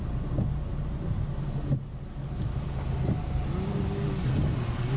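Car cabin while driving in rain: steady engine hum and road and rain noise, with the windscreen wipers knocking at the end of each sweep about every second and a half. A brief wavering tone sounds about four seconds in.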